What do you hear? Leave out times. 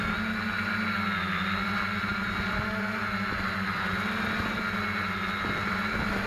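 SK450 quadcopter's brushless motors and propellers running in flight, a steady multi-tone hum and whine whose pitch wavers gently with throttle, heard from the camera on board. Rushing air noise swells over it a few times.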